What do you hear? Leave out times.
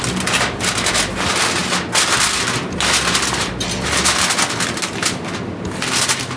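Aluminium foil crinkling in repeated irregular bursts as hands press it down and crimp it over the rim of a glass baking dish.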